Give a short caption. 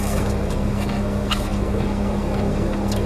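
Jeep Wrangler cabin noise while driving: a steady road and engine rumble with a constant low hum, and a few faint clicks.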